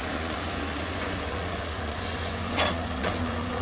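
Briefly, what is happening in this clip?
Heavy diesel engines of an excavator and dump truck running steadily, with a deep drone and a few short sharp knocks spread through.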